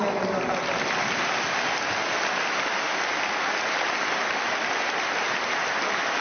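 Large audience applauding, a steady unbroken sound of many hands clapping.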